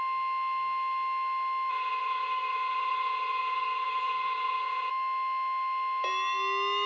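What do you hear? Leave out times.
Weather radios sounding a steady, loud alert tone that starts abruptly, following a severe thunderstorm watch bulletin.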